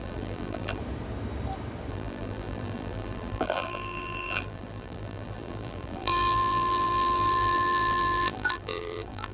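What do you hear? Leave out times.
AT&T EL51359 DECT 6.0 cordless phone handset going off-hook and dialing out: a short beep.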